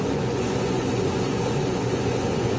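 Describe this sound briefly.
A steady low hum under a wooden spatula stirring and scraping in a wok of thick sauce.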